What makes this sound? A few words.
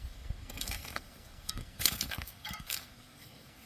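hoe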